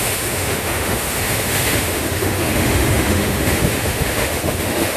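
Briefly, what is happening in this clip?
Typhoon wind gusting, a steady rushing noise that buffets the microphone with a few small surges.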